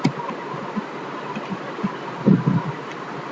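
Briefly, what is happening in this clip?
Steady buzzing hiss from the recording's microphone.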